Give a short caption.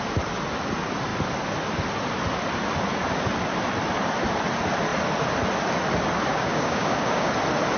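Rushing water of a small rocky creek running over stones and little cascades.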